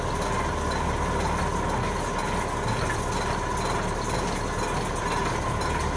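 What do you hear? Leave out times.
Shrimp trawler's engine running steadily.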